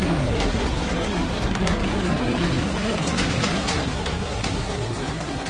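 Liquid-fuel rocket engines of a Hwasong-17 ICBM firing at liftoff: a loud, steady roar, heaviest in the low end, with scattered sharp crackles.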